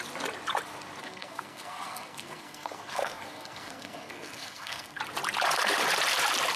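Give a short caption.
Öland goose splashing hard in a pond.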